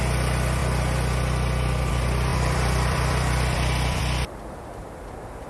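Loud, steady blizzard noise on a phone recording, a rushing hiss over a steady low hum, cutting off sharply about four seconds in. Quieter, duller road noise of a car driving through a whiteout follows.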